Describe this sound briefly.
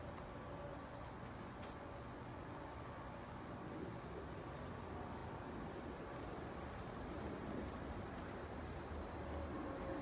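Steady, high-pitched drone of an insect chorus.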